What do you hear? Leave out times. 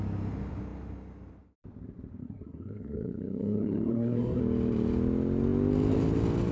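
Motorcycle with an Akrapovic exhaust running at a steady road speed with wind noise over the engine.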